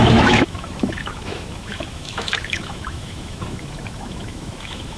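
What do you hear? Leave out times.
Motor cruiser passing close by.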